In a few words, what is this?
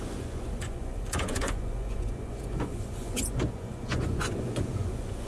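truck engine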